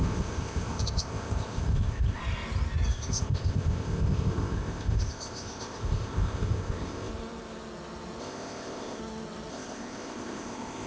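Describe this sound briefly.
Honeybees buzzing steadily as a swarm of workers covers a comb frame lifted out of an open hive.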